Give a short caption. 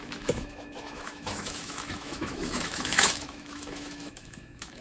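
Clear plastic adhesive drape crinkling in scattered sharp crackles as gloved hands smooth it over the foam of a wound-vac dressing.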